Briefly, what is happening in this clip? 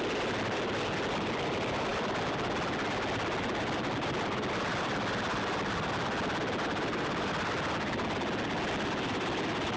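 Loud, steady roar of heavy machinery mixed with wind, holding at one level with no breaks.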